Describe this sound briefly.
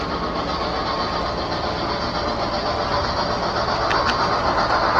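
Model train running by on its track: the GS-6 steam locomotive model and its string of cars, with a steady running noise and many light clicks.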